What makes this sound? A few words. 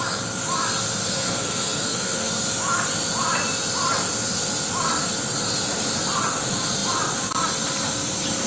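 animal call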